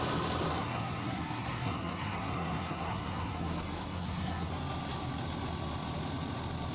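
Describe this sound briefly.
Wheat threshers running steadily.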